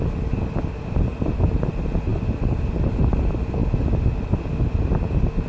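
Window air conditioner running close by: a steady fan hum with a high whine over it, and rushing air that buffets the microphone.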